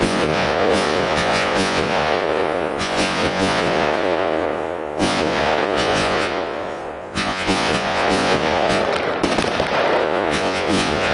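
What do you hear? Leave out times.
Quattro firework compact (cake) firing.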